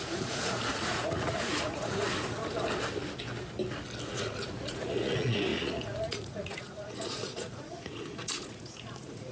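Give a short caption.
A person chewing and eating shrimp-boil food close to the microphone: quiet mouth and chewing sounds with scattered sharp clicks.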